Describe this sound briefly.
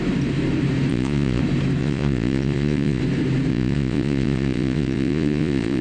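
Cabin noise of a Boeing 787-8 taxiing after landing: a steady low drone from the idling engines and cabin air, heard from a window seat inside the cabin.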